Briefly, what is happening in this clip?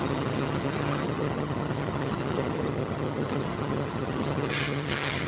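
A large lake freighter's machinery drones in a steady low hum as the ship passes close by, under a broad wash of wind and water noise.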